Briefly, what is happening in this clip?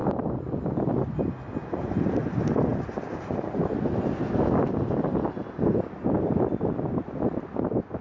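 Wind buffeting the camera's microphone.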